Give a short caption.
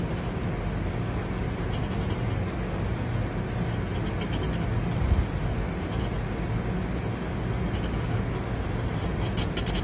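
Art marker tip scratching across paper in short zigzag strokes, coming in a few runs, over a steady low room hum.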